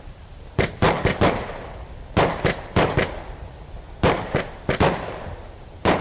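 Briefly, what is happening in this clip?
Lesli 'Wütender Weihnachtsmann' 36-shot consumer firework battery firing its shots in quick succession.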